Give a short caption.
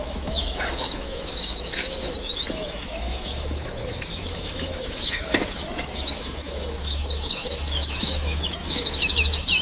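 Several songbirds singing at once, with many quick trills and repeated phrases, over a low steady rumble.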